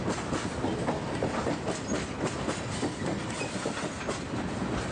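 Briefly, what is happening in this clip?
Freight train tank cars rolling past close by, their wheels clacking in a steady little beat.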